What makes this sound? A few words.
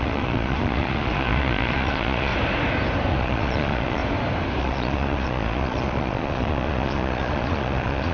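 jet engine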